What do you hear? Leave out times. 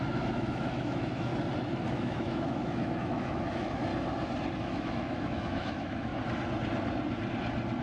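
Twin WDG3A ALCO diesel locomotives working hard, their engines running loud and steady under a heavy container train, with wheels and wagons rumbling along the rails.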